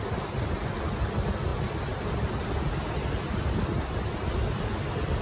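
Steady rushing wind-and-sea noise on a phone's microphone, with a low, gusty rumble and no distinct engine note.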